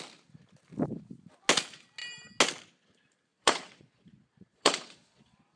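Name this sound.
gunshot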